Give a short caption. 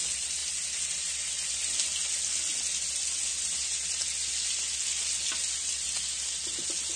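Masala-coated whole fish shallow-frying in oil on a flat iron pan (tawa): a steady sizzle.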